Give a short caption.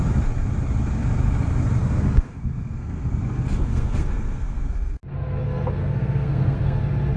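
Tractor engine running, heard close up outside beside a muck spreader, with a rough, noisy sound.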